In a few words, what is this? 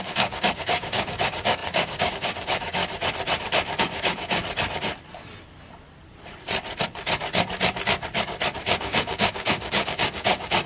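scraping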